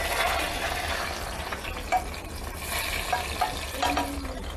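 Hot oil sizzling steadily as fried garlic and chiles de árbol are tipped from an enamel pan into a bowl, with a few sharp clicks and scrapes of a metal utensil against the pan in the second half.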